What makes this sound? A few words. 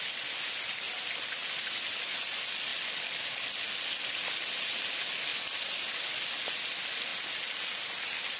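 rain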